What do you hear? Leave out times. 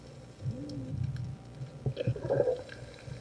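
Muffled underwater noise as a diver's camera moves through the water.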